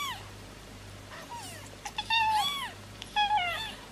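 Newborn kitten mewing: a series of about six short, high, thin mews that rise and fall in pitch, the loudest ones in the second half.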